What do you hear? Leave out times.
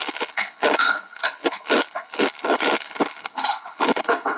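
Small porcelain and glass teaware clinking and knocking as pieces are handled and set down on a bamboo tea tray.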